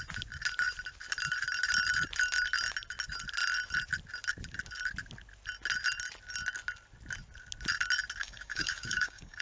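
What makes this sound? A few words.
dog collar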